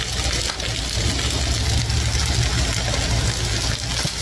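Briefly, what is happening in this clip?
Fried rice sizzling in a nonstick frying pan as a wooden spatula stirs it, with scattered clicks and scrapes of the spatula against the pan.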